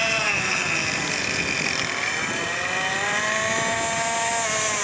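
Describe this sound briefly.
26cc two-stroke petrol engine of a radio-controlled model speedboat running at high revs on the water, its pitch sweeping up and down repeatedly.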